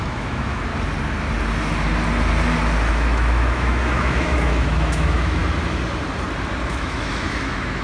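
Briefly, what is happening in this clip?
Road traffic noise with a steady low rumble.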